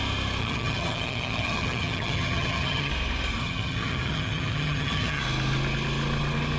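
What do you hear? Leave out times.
ATV engine running as the quad gets under way.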